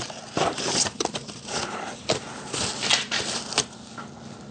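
Slit cardboard packing being handled and lifted out of a cardboard shipping box: light rustling with a scatter of brief clicks and scrapes at irregular times.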